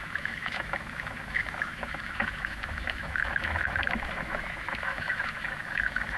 Lithuania, Vyzuona river underwater
Hydrophone recording of "snake" river.